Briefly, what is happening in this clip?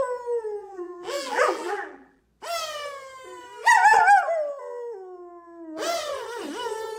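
German Shepherd whining and howling in three long, wavering cries that each slide down in pitch.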